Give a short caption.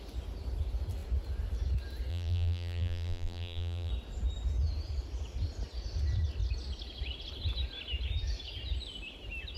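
Wind buffeting the microphone in gusts, with songbirds chirping faintly in the background.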